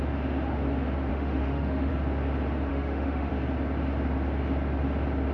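Heavy diesel engine idling steadily, a deep even drone with a constant hum.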